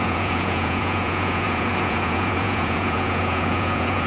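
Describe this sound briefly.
Wheat thresher running steadily under power from a New Holland Dabung 85 tractor, with the tractor engine's steady drone and the thresher's drum and blower whirring.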